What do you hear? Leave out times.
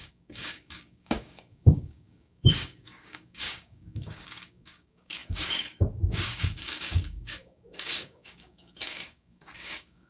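Small plastic building bricks clicking and clattering as a hand rakes through a loose pile of them, in irregular bursts of short clicks.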